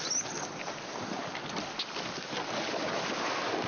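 Old snowmobile being dragged by hand over snow and bare dirt: a steady rough scraping of its body along the ground, with crunching underfoot.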